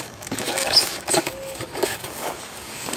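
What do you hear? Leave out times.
Polystyrene foam packing ends being worked off a plastic-wrapped griddle: irregular scraping, rubbing and crackling of foam against plastic wrap and metal, with scattered clicks and knocks.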